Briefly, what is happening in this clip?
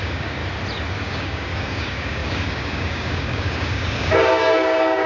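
Diesel-hauled passenger trains on the main line: a Virginia Railway Express commuter train rumbles and clatters past over the rails.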